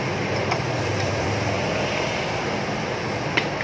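Steady low hum with two faint clicks of a hand tool against metal, one shortly after the start and one near the end.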